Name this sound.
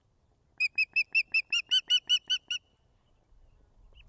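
osprey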